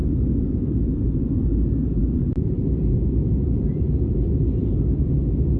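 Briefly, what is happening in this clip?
Steady low rumble inside the cabin of an Airbus A320-200 on its descent, engine and airflow noise heard from a window seat behind the wing.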